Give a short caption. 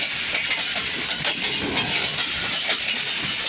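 Pakistan Railways express passenger coaches passing at speed close by, a steady rushing rumble with a rapid clatter of wheels over the rail joints.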